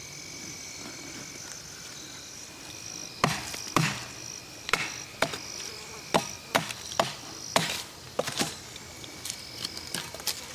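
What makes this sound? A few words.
wooden baton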